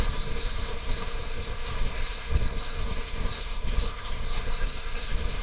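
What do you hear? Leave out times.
A LEGO mini-train running along plastic LEGO track, its motor and wheels making a low, uneven rumble.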